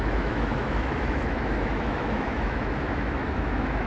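Steady outdoor city background noise: a continuous low rumble with a hiss above it and no distinct event.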